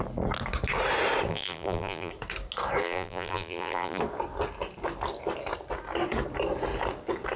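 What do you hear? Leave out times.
A person chewing and crunching food eaten by hand, close to the microphone.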